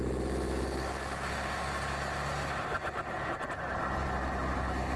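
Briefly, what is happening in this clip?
Abarth 595 Competizione's tuned 1.4-litre turbocharged four-cylinder engine running as the car is driven.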